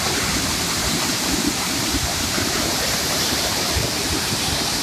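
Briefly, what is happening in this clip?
Turbulent, silt-laden river water pouring through a barrage sluice gate: a steady, dense rush of churning whitewater.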